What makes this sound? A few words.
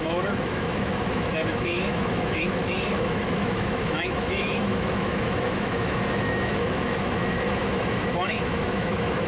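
jet engine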